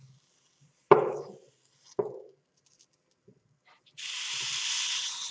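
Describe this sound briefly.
A hot knife blade sizzling against mandarin segments.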